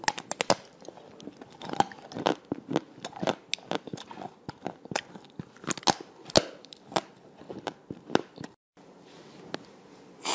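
Close-up crunching and biting of frozen spoon-shaped sweets: many sharp cracks and crunches at an uneven pace. Near the end, an aerosol whipped-cream can hisses loudly and steadily.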